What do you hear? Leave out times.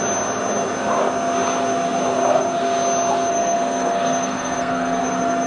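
Vacuum cleaner running steadily: a continuous motor and airflow hum with a thin high whine over it, and a few faint brief crackles.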